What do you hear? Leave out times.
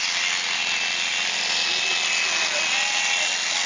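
Electric sheep-shearing handpiece running steadily as it cuts through the fleece: a high whine that wavers slightly in pitch over a constant hiss.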